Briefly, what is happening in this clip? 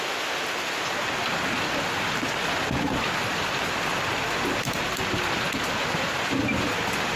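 Light rain falling steadily, a continuous even patter. A few small clicks and knocks rise above it now and then.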